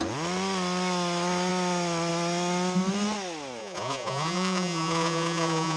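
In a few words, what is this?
chainsaw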